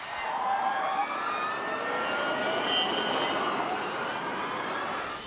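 Nissan Gen3 Formula E car's electric drivetrain whining as it drives through a corner, the whine climbing in pitch over a few seconds as it accelerates, then easing off near the end.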